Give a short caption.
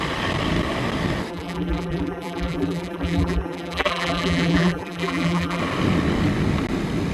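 Turning gouge cutting the inside of a spinning ash bowl on a wood lathe.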